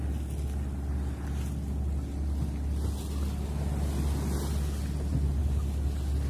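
Steady low rumble of a sailing yacht under way, with wind and the wash of water along the hull.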